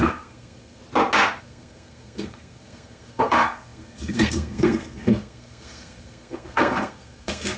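Hard plastic clacks and knocks as Apple HomePod 2 tweeter modules are lifted out of their housing and set down on a table. About half a dozen separate knocks, the loudest about a second in and near three and a half seconds in.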